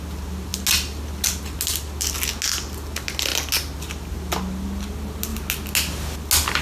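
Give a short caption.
Snow crab shell being cracked and picked apart by hand, with chewing.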